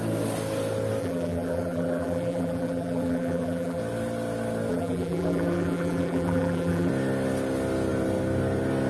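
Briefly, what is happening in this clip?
Fishing boat's motor running steadily.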